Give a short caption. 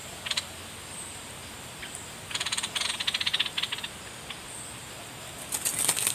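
Bulbuls in a territorial face-off at a trap cage, giving short sharp chirps and several bursts of harsh rattling chatter.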